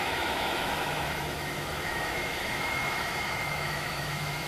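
Airbus A320 jet engines running at taxi idle: a steady rushing hum with a thin, high whine held at a few fixed pitches.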